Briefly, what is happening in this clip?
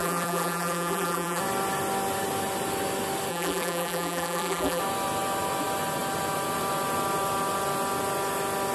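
3D printer running: a steady whine of several held tones over a strong hiss.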